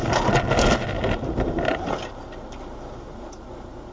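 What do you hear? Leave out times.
A car crash heard from inside the car: steady driving noise.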